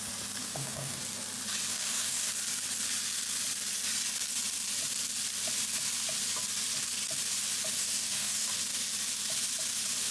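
Minced pork and beef sizzling in a hot frying pan with garlic and onion, stirred and broken up with a wooden spatula. The sizzle gets louder about one and a half seconds in and then stays steady, with small scattered ticks.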